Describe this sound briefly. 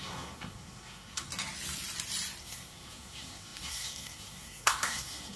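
Slotted metal spatula stirring and scraping lobster meat in a stainless-steel pan, with the butter frying at a low sizzle.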